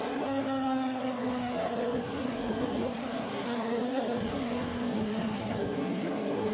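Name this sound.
car engine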